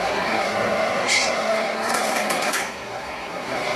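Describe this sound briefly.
Small pancake air compressor's electric motor and pump running steadily.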